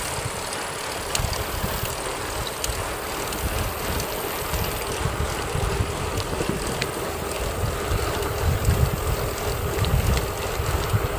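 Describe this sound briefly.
A bicycle rolling along a paved path: a steady rush of tyre and wind noise, with wind buffeting the microphone in uneven gusts and scattered light ticks and rattles.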